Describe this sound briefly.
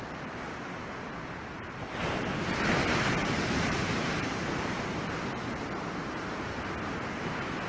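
Ocean surf from chest-high typhoon swell breaking and washing onto the beach.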